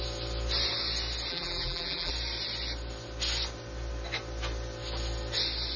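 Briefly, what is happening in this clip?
Handheld plasma cutter cutting a door opening into a steel smoker chamber: a loud hissing rush of air and arc that breaks off and starts again a few times, over a low pulsing hum.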